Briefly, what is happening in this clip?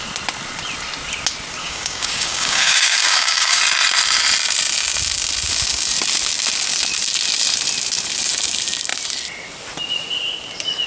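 Wood fire crackling, with scattered sharp pops and two long spells of hissing that start and stop abruptly. Faint high chirps come in between.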